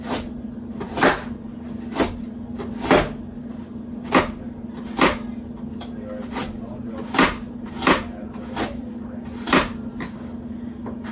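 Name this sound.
knife chopping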